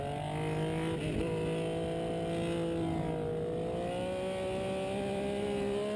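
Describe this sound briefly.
Supercharged Benelli TNT Evotech three-cylinder engine at full throttle, heard from the rider's seat.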